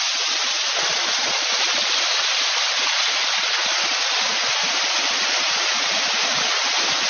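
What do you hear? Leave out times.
Steady hiss of water pouring down a pool's rock waterslide and splashing into the pool.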